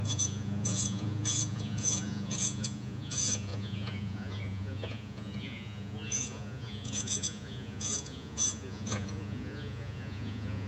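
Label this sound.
ratchet wrench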